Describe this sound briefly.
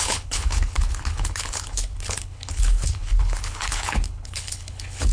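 Foil wrappers of trading-card packs crinkling and rustling irregularly as the packs are pulled out of their cardboard box and handled in a stack.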